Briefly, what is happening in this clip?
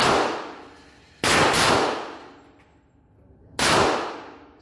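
A gun being fired repeatedly.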